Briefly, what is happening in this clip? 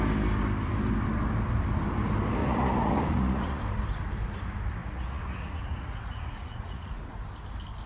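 A high-pitched insect trill pulses steadily throughout.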